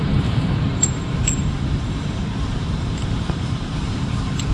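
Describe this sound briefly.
Metal climbing hardware on a rope clinking as it is handled: several sharp, ringing metallic clinks.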